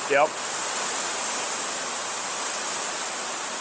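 Steady, even hiss of background noise with a faint high whine running through it, after a brief spoken "yep".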